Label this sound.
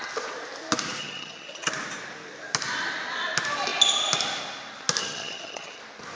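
basketball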